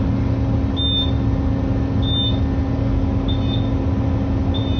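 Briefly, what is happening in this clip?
Interior of a Queensland Rail NGR electric multiple unit standing at a station.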